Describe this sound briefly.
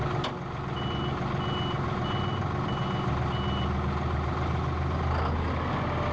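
John Deere 5045E tractor's 2.9-litre three-cylinder diesel running steadily.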